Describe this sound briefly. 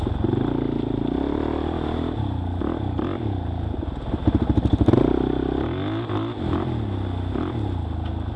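Dirt bike engine revving up and down as it rides a rough trail, with clattering knocks from the bike bouncing over bumps.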